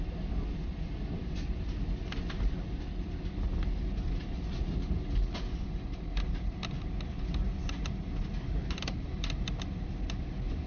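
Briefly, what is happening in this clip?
Airbus A320 cabin noise while taxiing: a steady low rumble from the jet engines and the rolling airliner.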